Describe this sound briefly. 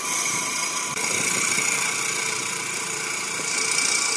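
Hand-held turning tool cutting a spinning wooden blank on a wood lathe: a continuous scraping hiss of shavings being peeled off, with several brief breaks and changes as the tool is lifted and moved along the rest. A steady whine from the running lathe sits underneath.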